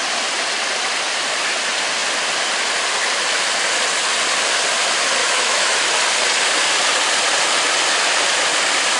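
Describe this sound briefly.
Small woodland waterfall, a forest stream spilling in thin falls over a rock ledge.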